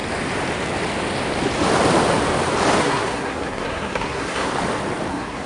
椰油村, Koto island - sound of the waves
sound of the waves
Zoom H2n MS +XY
Taitung County, Taiwan